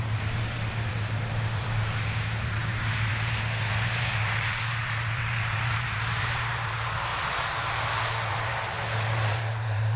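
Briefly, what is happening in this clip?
Four-engine turboprop of a C-130J-30 Super Hercules (Rolls-Royce AE 2100D3 engines, six-blade propellers) at takeoff power, with a steady low propeller hum, as it rolls down the runway, lifts off and climbs away.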